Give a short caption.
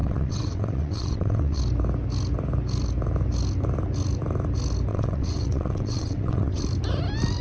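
A mother cat purring steadily while her kittens nurse.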